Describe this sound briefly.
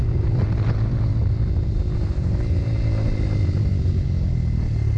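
Motorcycle engine running on the road, its pitch rising and falling as the revs change.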